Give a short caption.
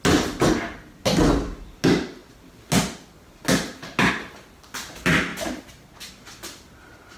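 Rubber balls thrown at a small wall-mounted hoop, thudding against the backboard and cabinets and bouncing on the floor: a few separate sharp thumps.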